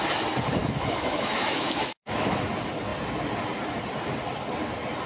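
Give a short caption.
Passenger train running at speed, heard through an open window: a steady rumble and rattle of the wheels on the track.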